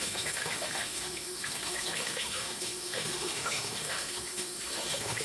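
Kitchen tap running into a saucepan of rice in a stainless steel sink, with a hand swishing and splashing through the rice as it is rinsed of its starch. The running water stays steady.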